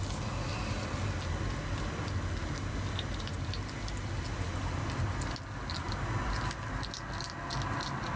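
Hedgehogs crunching dry pellet food: a rapid, irregular scatter of small crisp clicks and chewing over a low steady rumble.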